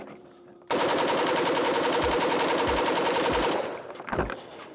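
Pioneer Arms 5.56 AK Sporter firing one long full-auto burst of about three seconds, at about ten shots a second, starting about a second in: a 30-round magazine emptied in one go during a barrel-meltdown test, with the rifle already hot.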